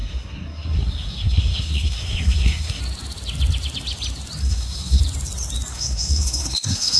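Birds chirping over a low rumbling background: many quick, downward-sweeping chirps begin about half a second in, and a fast run of repeated high chirps comes near the end.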